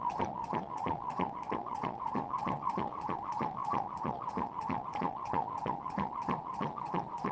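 Jump rope skipping at a fast, steady pace: a quick even rhythm of sharp clicks, about four a second, over a whir that rises and falls with each turn of the rope.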